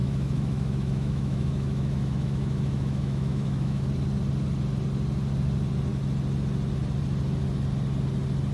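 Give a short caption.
Helicopter in flight: a loud, steady drone of rotor and engine that holds one pitch throughout.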